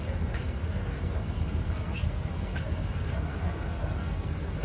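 Scattered faint bird chirps over a steady low rumble, with one longer thin whistle a little past halfway.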